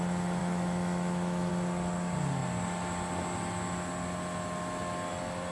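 Steady mechanical hum of a shop floor: a low drone with several thin steady tones above it over a faint hiss, the low tone briefly sliding down in pitch about two and a half seconds in.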